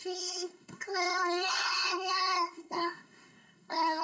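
A toddler singing long, steady, high notes in three or four phrases with short breaks between them. The longest note is held for about a second and a half.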